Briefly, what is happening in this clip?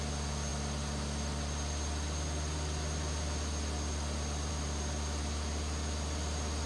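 Steady, even-pitched drone of the Van's RV-7A's piston engine and propeller in level cruise, heard inside the cockpit.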